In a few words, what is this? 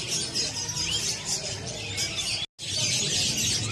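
birds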